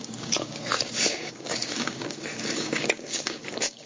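Close-miked chewing of a mouthful of boneless fried chicken: an irregular run of bites and mouth clicks.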